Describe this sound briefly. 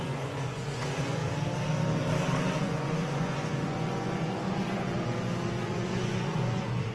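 Engines of several compact race cars running hard on a dirt oval, their pitches rising and falling and overlapping as the cars accelerate and pass.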